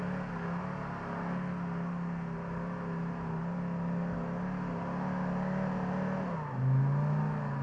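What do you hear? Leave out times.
GAZ-69 off-road vehicle's engine revving hard under load on a steep climb.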